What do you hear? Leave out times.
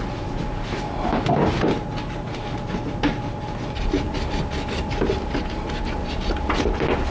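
A cloth wiping across a table-set steel teppan griddle.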